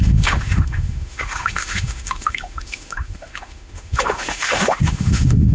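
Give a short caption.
Splashing and sloshing of shallow muddy water and rustling of grass as a hand net is worked through a stream's edge, under an uneven low rumble of wind and handling on the microphone.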